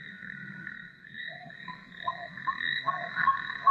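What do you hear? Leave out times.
Built-in frog-chorus nature sound of an aurora ceiling projector, played through its small speaker.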